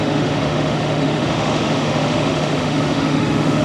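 Steady drone of airport machinery running, an even low hum that does not change.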